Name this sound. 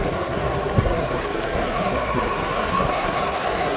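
steam whistle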